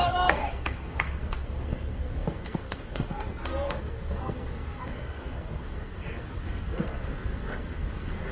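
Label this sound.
voices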